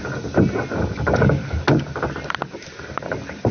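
Irregular knocks, bumps and rubbing of a boat hull being gripped and lifted by hand, carried through the hull to the mounted microphone. The knocks come thick at first and thin out toward the end.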